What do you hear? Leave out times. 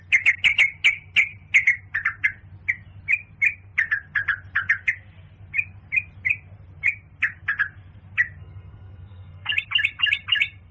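Yellow-vented bulbul calling: short phrases of quick notes, repeated with brief pauses, over a steady low hum.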